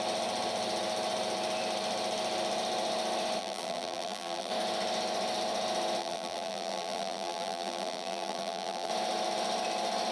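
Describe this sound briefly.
Home-movie film projector running, a steady mechanical whir and hum that holds an even level throughout.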